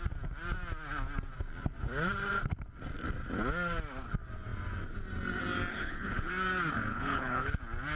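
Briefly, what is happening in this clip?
Yamaha YZ125 two-stroke motocross bike's engine revving hard and dropping back again and again as the rider accelerates, shifts and rolls off around the track, over a constant low rumble.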